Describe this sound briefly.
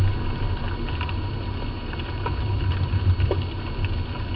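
Underwater ambience picked up through a camera housing on a dive: an uneven low rumble with a few faint, sharp clicks scattered through it.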